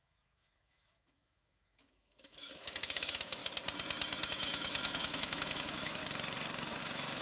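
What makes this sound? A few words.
petrol engine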